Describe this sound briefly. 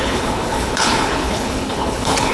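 A badminton rally.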